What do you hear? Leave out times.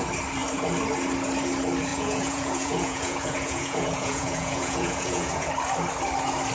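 Steady machinery din at a pipeline welding station: a constant hum under a hiss, with light irregular rattling.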